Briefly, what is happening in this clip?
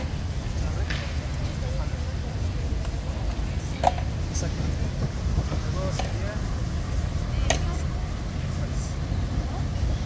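Wooden practice weapons knocking against round shields and each other in sparring.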